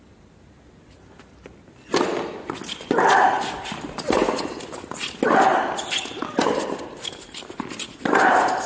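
Tennis rally: after a quiet start, about six racket strikes on the ball roughly a second apart, beginning with the serve a little under two seconds in, each shot followed by a player's grunt.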